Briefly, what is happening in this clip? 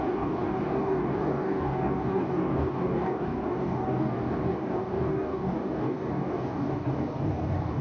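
Kenmore Elite Oasis top-load washer spinning with a loud, steady, jet-engine-like roar and a droning hum, which the owner takes for a rough, failing tub bearing.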